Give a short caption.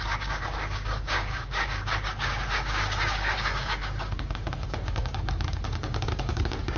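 A loose sheet of sketchbook paper being handled.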